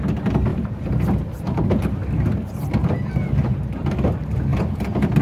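Swan-shaped pedal boat being pedalled across the water: a steady low rumble with frequent knocks and clicks from the boat's drive and the water.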